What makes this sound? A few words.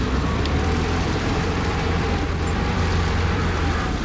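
diesel engine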